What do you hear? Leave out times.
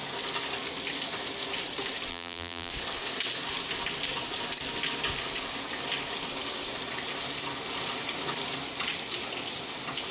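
Steady rain falling, with scattered individual drops ticking sharply close by.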